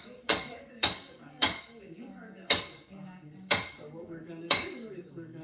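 Wire whisk knocked against the rim of a stainless steel stand-mixer bowl to shake off the thick coconut pecan filling: seven sharp metallic knocks with a short ring, about two a second at first, then slowing to about one a second.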